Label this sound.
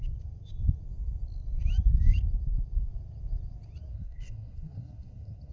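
wind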